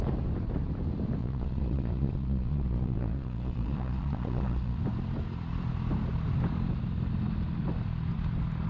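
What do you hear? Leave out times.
Sport motorcycle engine running at low speed, a steady low engine note as the bike rolls slowly along.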